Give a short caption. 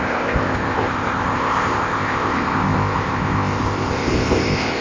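Steady road traffic noise, slowly growing a little louder.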